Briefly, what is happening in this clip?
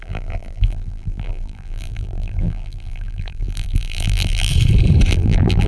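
Scuba breathing heard underwater.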